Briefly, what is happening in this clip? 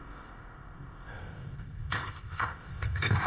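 Broken glass and ceramic shards clinking and scraping on a debris-strewn floor as a broken ceramic relief piece is handled and laid down among them.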